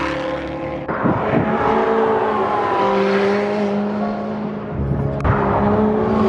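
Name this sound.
race car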